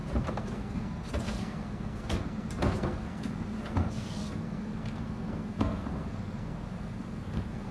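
Rear-loader garbage truck's engine running with a steady hum while its cart tipper dumps a wheeled trash cart into the hopper: a string of sharp knocks and bangs from the cart, lid and tipper, mostly in the first two-thirds, growing sparse near the end.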